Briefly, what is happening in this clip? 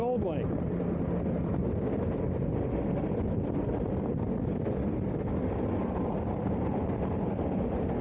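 Honda GL1800 Gold Wing's flat-six engine and wind and road noise at highway speed, heard from the rider's seat.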